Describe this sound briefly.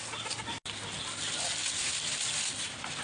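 A heap of dry, whole grasshoppers rustling and crackling as they are handled in a metal bowl and seasoning powder is sprinkled over them, in short irregular clicks.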